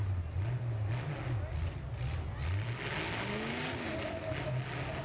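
Full-size demolition derby truck engines revving, rising and falling in pitch, with a short burst of hiss about two and a half seconds in.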